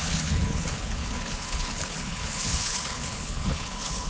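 Wind buffeting the microphone, an uneven low rumble, over outdoor street ambience.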